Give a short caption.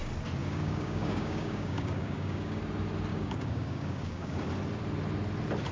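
Motors of RC scale crawler trucks running continuously, their pitch rising and falling over and over as the throttle comes on and off, with wind noise on the microphone.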